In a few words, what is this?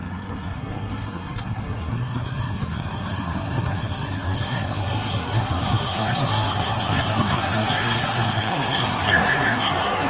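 traffic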